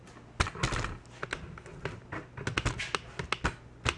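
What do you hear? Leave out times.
Irregular clicks and taps.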